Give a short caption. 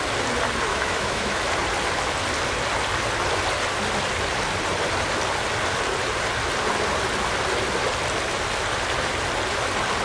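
Steady rain falling on a shallow, rocky stream and its grassy banks, an even hiss of raindrops on water with the stream running over stones.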